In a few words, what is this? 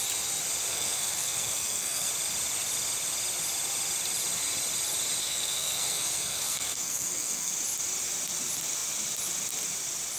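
crickets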